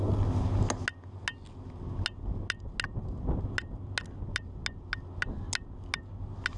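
A run of sharp, irregular clicks, roughly two or three a second, starting about half a second in, over a steady low hum.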